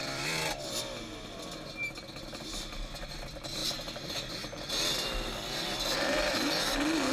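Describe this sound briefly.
Yamaha Banshee's two-stroke twin-cylinder quad engine, recorded on the rider's helmet.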